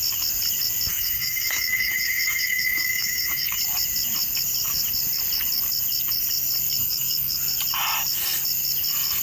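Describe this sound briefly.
Chorus of crickets and other night insects: a steady, high-pitched, rapidly pulsing trill, with a lower trilling call that comes and goes.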